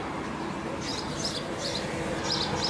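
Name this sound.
car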